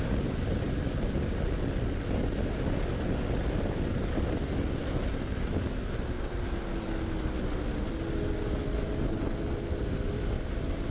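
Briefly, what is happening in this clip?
KTM RC 390's single-cylinder engine running at highway speed under a loud, steady rush of wind over the microphone. A faint engine note rises and falls in places.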